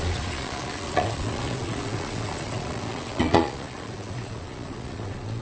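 Chicken adobo sizzling in a hot pan as its boiling broth goes in, with a cooking utensil knocking against the pan a couple of times.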